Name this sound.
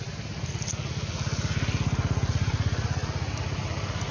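vehicle engine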